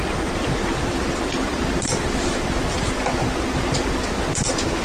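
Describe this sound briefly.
A few sharp clicks of computer clicking over a faint steady hiss.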